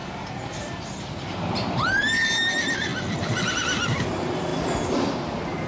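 A horse whinnies once, starting about two seconds in. The call rises in pitch, holds, breaks into a quavering trill and falls away, over about three seconds.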